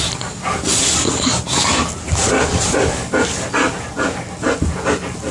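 A dog panting quickly, short breaths repeating about two to three times a second.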